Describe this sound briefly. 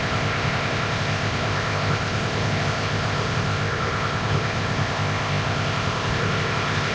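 CLAAS Lexion combine harvester cutting wheat, with a John Deere tractor and grain trailer alongside: a steady engine and threshing drone with a few held whining tones. It grows gradually louder as the machines come closer.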